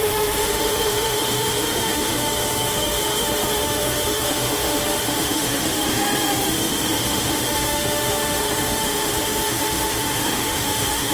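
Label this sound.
line spooler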